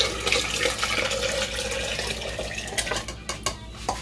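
Chicken broth poured from a bowl into a blender jar, splashing steadily for about three seconds, then a few light knocks.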